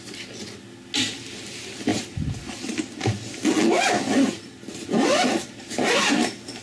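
Zipper of a padded fabric equipment case pulled shut in three rasping strokes, after a single sharp knock about half a second in as gear is set into the case.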